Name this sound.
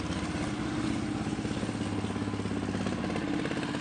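boat engine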